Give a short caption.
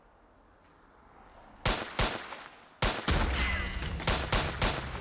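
Handgun gunshots.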